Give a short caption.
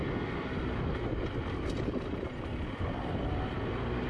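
Motorcycle engine running while riding.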